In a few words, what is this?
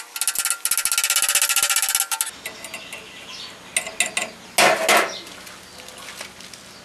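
arc welder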